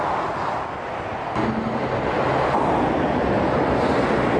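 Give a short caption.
Continuous noise of heavy traffic on a multi-lane urban motorway, a steady wash of tyres and engines passing.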